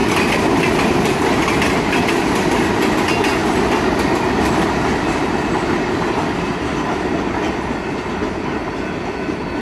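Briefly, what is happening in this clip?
Freight cars rolling steadily past on the rails, their wheels clattering over the track joints.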